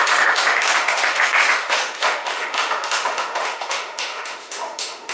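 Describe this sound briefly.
A group of children clapping.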